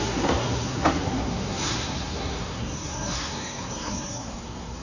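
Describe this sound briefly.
Ex-Tokyu 8500 series electric train running in over the tracks, its wheels clicking over rail joints.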